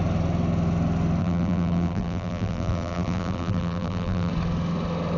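Small gasoline engine of a walk-behind stump grinder running steadily at speed. About two seconds in, its even hum turns rougher and less regular.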